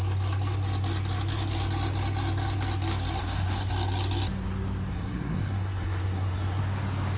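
A vehicle engine idling steadily, a deep, even hum. About four seconds in, the brighter upper part of the sound cuts off abruptly, leaving a slightly changed low hum.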